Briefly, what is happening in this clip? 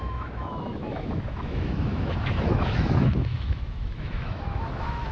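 Wind rushing over the microphone in flight, with a paragliding variometer beeping. Its pitch rises and falls in slow arcs as the lift changes.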